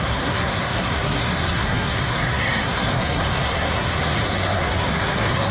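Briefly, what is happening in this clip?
Steady low outdoor rumble and hiss.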